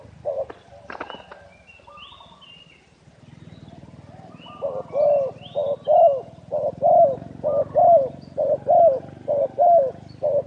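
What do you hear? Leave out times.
Spotted doves cooing.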